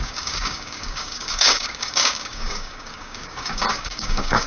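Clear plastic baggies being handled, rustling and crinkling in short bursts, with a couple of sharper crackles about a second and a half and two seconds in and more near the end.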